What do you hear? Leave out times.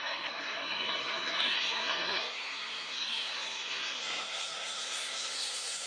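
Twin-engine jet airliners on final approach passing close overhead: a steady engine roar.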